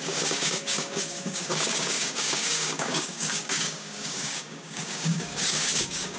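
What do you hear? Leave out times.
Styrofoam packing insert rubbing and scraping against the cardboard box as it is worked loose and pulled out, in irregular strokes.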